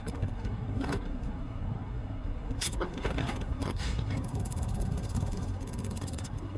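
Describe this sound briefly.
Steady low electrical hum of workbench equipment.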